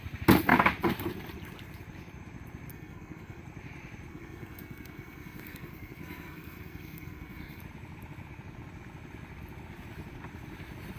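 A wooden boat being poled with a bamboo pole through shallow water: a few loud knocks of the pole against the hull about half a second in, then a steady low noise as the boat moves.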